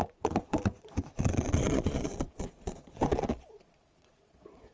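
Cardboard box being handled as a packed subwoofer enclosure is worked out of it: a quick run of knocks and taps, about a second of cardboard scraping and sliding in the middle, then a few more knocks.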